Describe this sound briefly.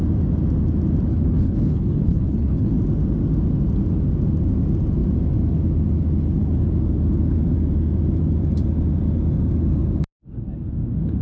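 Steady jet-engine and airflow noise heard inside an airliner cabin.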